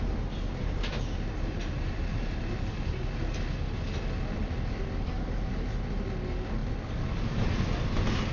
l'viv, trolleybus ride - line 10 from sykhiv to the university (part I)